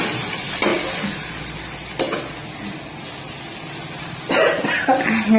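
Vegetables stir-frying in a wok: a steady sizzle with a few light clicks of a utensil against the pan. A person's voice breaks in briefly near the end.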